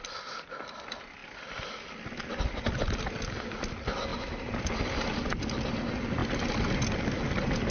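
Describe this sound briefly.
Cube Stereo 170 Race full-suspension mountain bike descending a dirt trail: tyres scrubbing and crunching over dirt and roots, with constant clatter and knocks from the chain and frame over bumps.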